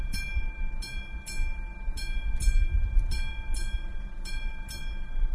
Czech Rep., Olomouc, Litovelska str., grade crossing
a grade crossing at night
Olomouc, Czech Republic